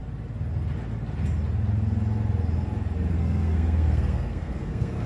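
CFMOTO UForce XL 1000 side-by-side's V-twin engine running as the machine drives slowly in. Its steady low hum grows louder about one and a half seconds in and eases off near the end.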